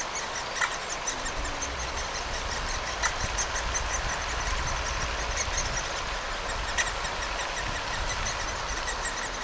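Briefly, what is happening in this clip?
Great spotted woodpecker nestlings begging faintly from inside the tree-hole nest, a quick run of high chirps while the parent is at the hole.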